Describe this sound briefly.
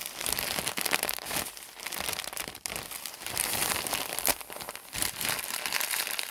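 Thin plastic packaging squeezed and crinkled by hands, a dense, continuous crackle with brief pauses.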